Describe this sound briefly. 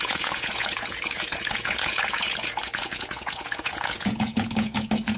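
Mixing by hand in a plastic bowl: a metal whisk, spoon and fork beaten quickly through liquid and batter, making rapid clicking strokes against the bowl.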